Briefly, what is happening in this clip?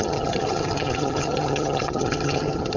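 Underwater sound picked up by a diving camera: a steady rushing of water and scuba divers' exhaled bubbles, with scattered sharp clicks.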